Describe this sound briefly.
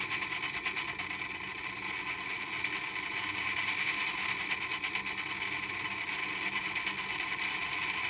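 San Francisco cable car haul cable running over a large sheave below the street: a steady mechanical whirring with several held tones that never stops or changes.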